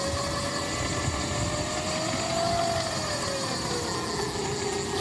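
A trolling boat's motor running steadily: a continuous hum with a whining tone that slides lower about three and a half seconds in, over wind and water noise.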